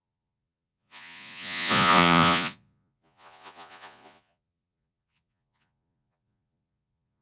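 Power drill running in a burst of about a second and a half that builds in level, then a shorter, quieter burst a moment later.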